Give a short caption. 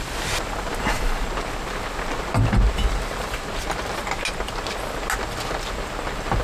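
Light rain falling steadily on the camper, with scattered knocks, clinks and scrapes of cooking gear being handled on a wooden table: a cutting board cleared away and a small gas stove set up and fitted by its hose to a fuel canister.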